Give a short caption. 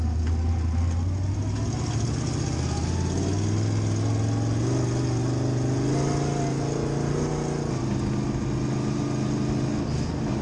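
Sportsman dirt late model's V8 engine heard from inside the car, running steadily at low revs.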